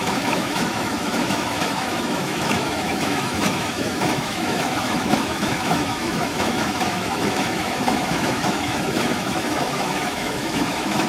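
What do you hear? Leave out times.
River water rushing steadily over rocks, with a few faint clicks.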